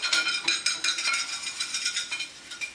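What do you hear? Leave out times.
Metal cooking utensils clinking and scraping against a pan and plates at the stove, an irregular run of short sharp clicks and knocks while the cheesesteak filling is worked in the pan.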